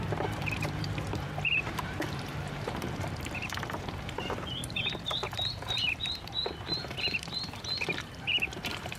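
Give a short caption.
Ducklings peeping in short, high calls.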